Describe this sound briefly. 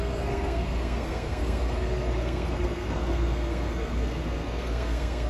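Washington Metro railcar running between stations, heard from inside the car: a steady low rumble of wheels on rail, with faint whining tones that slowly shift in pitch.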